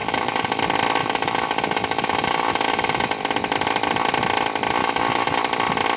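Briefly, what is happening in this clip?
Homemade single-cylinder two-stroke model engine running on a gasoline and oil mix, a fast, steady buzzing note.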